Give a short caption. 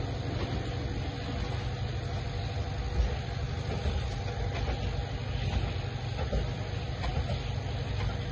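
Loaded open coal wagons of a freight train rolling slowly past, a steady low rumble with scattered clicks and knocks from wheels and couplings and a faint steady hum. The train moves under push from a banker diesel locomotive at the rear, its lead locomotive shut down by a failure.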